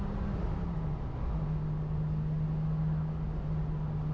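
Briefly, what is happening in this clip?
Venturi 260 LM's mid-mounted turbocharged PRV V6 running at cruising speed, heard from inside the cabin as a steady drone.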